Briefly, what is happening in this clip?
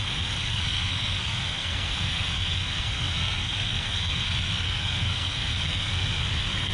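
Motorcycle running steadily at cruising speed on a road ride, its engine's low hum mixed with steady wind and road noise, with no change in speed.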